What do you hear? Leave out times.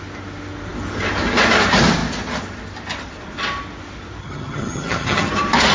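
Sennebogen material handler's diesel engine running steadily while its grapple crushes and tears an armored truck's steel body.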